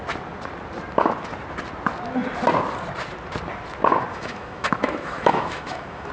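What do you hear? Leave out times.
Tennis ball struck hard with a racket on groundstrokes.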